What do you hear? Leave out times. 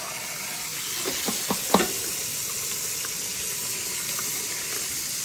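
Kitchen tap water running steadily onto whole tilapia in a bowl in the sink, a constant hiss. A few short knocks and clicks are heard.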